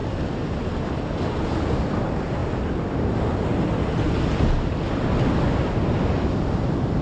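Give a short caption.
Big whitewater rapid rushing around a cataraft, a steady roar of churning river water that grows a little louder as the boat runs into the waves.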